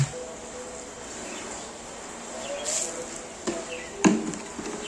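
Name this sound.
cement pot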